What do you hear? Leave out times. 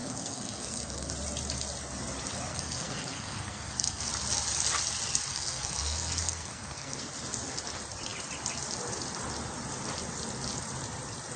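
A water jet hissing and spattering against the front and loader bucket of a JCB 3CX backhoe loader as it is washed.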